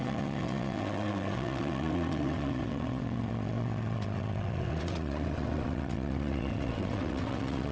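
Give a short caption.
Side-by-side UTV engine running as the machine drives a rough dirt trail, its pitch dropping and rising several times as the throttle is eased off and opened again.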